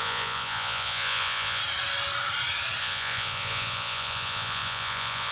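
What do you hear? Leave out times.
Handheld router (grooving machine) running with a steady high whine while cutting a groove into an aluminium composite panel, through the inner aluminium skin into the plastic core, for folding.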